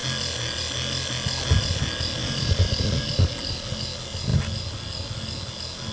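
The small electric drive motor and oscillating mechanism of a Mars 888 signal light running with a steady hum. A few low thumps come between about one and a half and four seconds in.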